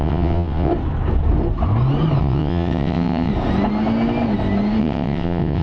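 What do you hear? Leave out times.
Rally car engine heard from inside the cockpit at speed.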